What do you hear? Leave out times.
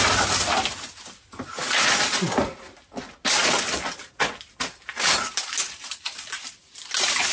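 Dry reed canes rustling and clattering as they are handled and stripped, with sharp clicks of cane knocking on cane. Before that there is a low rumble with a few faint clicks.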